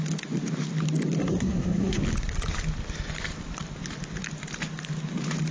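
Footsteps crunching on a snow-covered road, many small irregular crunches, over a steady low hum. About a second in, wind buffets the microphone for a second or two; this is the loudest part.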